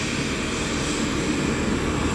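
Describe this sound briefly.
Aircraft turbine engine running steadily: a continuous loud rush over a low rumble, with a thin high whine on top.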